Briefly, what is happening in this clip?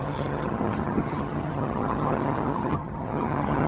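Steady road traffic noise from passing cars.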